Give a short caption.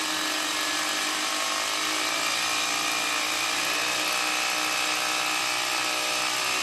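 Handheld electric drill running at steady high speed against a window frame, its motor whine holding an even pitch.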